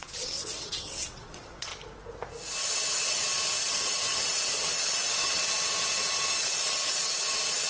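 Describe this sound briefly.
Sandpaper rubbing and scraping over the steel head of a hammer held in a bench vise.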